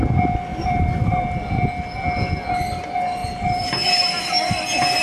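A railway warning bell ringing steadily, about twice a second, over the chatter of a crowded station platform. A hiss rises about three and a half seconds in.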